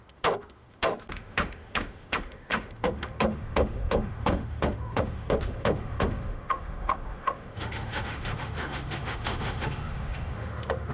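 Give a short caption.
Axe blows biting into wood.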